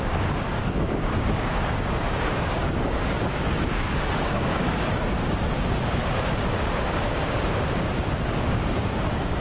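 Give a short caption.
Niagara River rapids rushing just above the falls: a loud, steady roar of white water.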